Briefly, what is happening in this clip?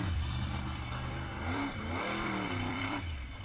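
Monster truck engine revving hard in repeated bursts, each one rising and falling in pitch.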